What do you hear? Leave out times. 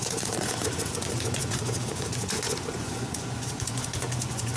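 Foam sponge dabbing paint through a plastic stencil onto a paper journal page: quick, irregular soft taps, with a steady low hum underneath.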